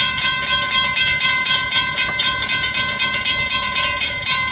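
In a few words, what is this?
crossing bell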